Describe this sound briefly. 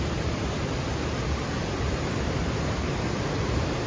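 Steady rushing of whitewater at Athabasca Falls, river water pouring over rock ledges.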